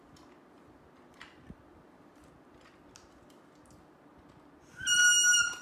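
Plastic toy whistle blown once: a single high, steady note lasting just under a second near the end. Before it come a few light clicks of plastic toys being handled.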